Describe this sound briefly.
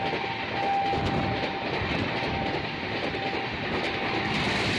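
Passing express train.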